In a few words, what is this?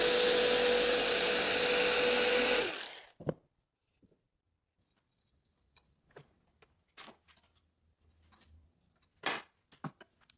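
jigsaw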